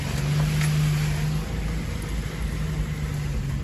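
Jeep Wrangler's engine, heard from inside the cabin, pulling at a fairly steady pitch while driving over rough, muddy ground, with an even rush of tyre and body noise underneath.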